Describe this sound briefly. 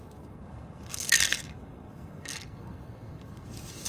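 Three short rustling, crunching sounds.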